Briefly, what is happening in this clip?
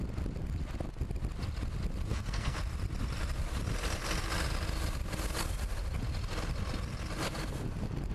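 Large farm tractors (a Fendt 926 and a John Deere 7830) running steadily, with wind rumbling on the microphone.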